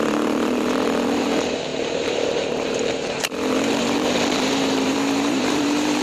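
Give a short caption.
Enduro dirt bike engine heard from the moving bike, rising and falling with the throttle along a rough trail, with wind rushing on the microphone.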